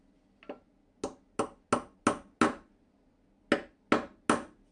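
A hammer driving a glued walnut wedge into the slot of a through-wedged tenon. It starts with two light taps, then five sharp blows at about three a second, a short pause, and three more blows.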